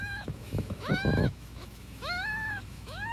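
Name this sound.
kitten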